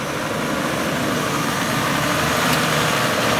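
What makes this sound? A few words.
SUV engine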